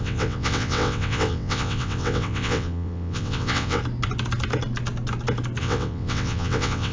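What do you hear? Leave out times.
Continuous fast typing on a Cooler Master MasterKeys S PBT mechanical keyboard with clicky Cherry MX Green switches and PBT keycaps: a dense run of key clicks with a few short pauses.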